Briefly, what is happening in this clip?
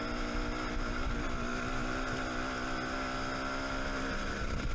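Enduro dirt bike engine running under changing throttle, its pitch rising and falling.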